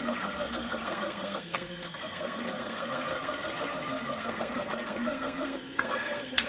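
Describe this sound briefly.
A metal spatula stirs and scrapes around a wok of simmering chili sauce, with a light sizzle from the bubbling sauce.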